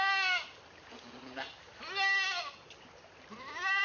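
A goat bleating three times, each call about half a second long and coming about every two seconds, the last running past the end.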